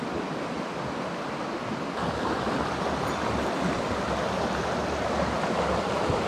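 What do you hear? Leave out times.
Small mountain stream rushing over rocks and a little cascade, a steady rushing of water.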